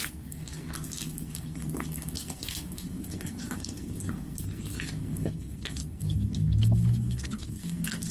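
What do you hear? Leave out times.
Fluffy slime with foam beads being kneaded and squeezed by hand in a glass bowl.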